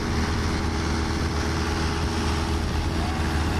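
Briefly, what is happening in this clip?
Diesel engines running steadily under load: a Mahindra Arjun Novo 655 DI 4WD tractor stuck deep in mud, with a Yanmar tracked combine harvester towing it out.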